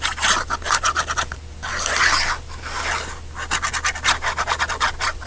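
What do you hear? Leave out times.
Paper, card and vellum being handled and shuffled across a cutting mat.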